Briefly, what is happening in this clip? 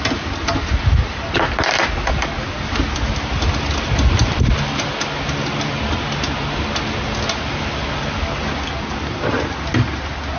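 Hand tools and metal parts being handled on a wooden workbench while wire connectors are worked off the turbine's side panel: scattered clicks, clinks and light knocks.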